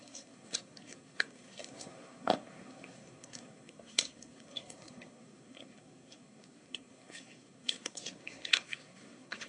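Latex-gloved hands handling a small plastic specimen tube with a blue cap and a swab close to the microphone: irregular small clicks, taps and crackles, the sharpest about two seconds in and a cluster near the end.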